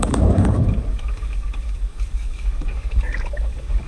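Low steady rumble of wind and sea around a small sailboat's cabin in a gale, with a sharp click about a quarter second in and a few faint clicks later.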